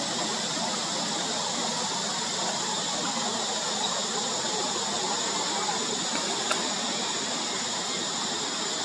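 Steady, high-pitched insect chorus, an unbroken drone with no rise or fall. There is a faint click about six and a half seconds in.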